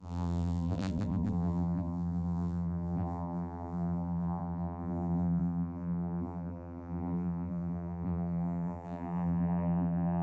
Apache flypast
air, flight, Helicopter, military